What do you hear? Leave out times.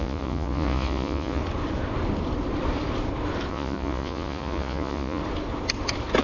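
Wind rushing over the microphone and the rumble of bicycle tyres rolling along a paved trail, steady throughout.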